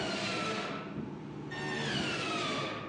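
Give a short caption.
Power tool work on a house-framing site.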